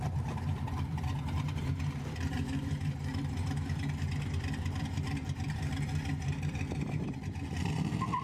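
A Chevrolet C10 pickup's V8 engine running steadily at a low, even pitch. Near the end a high, wavering squeal rises over it as the tyres start to break loose for a burnout.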